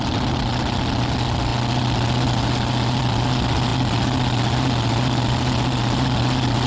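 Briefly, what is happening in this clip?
Nitro-burning V8 of a drag racing car, with open zoomie headers, idling steadily at one even low pitch as the car rolls slowly after its run.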